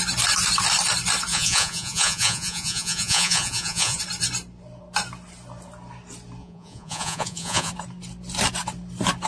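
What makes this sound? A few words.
stirring and knife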